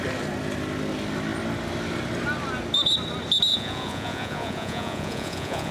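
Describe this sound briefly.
Busy street noise with cyclists passing.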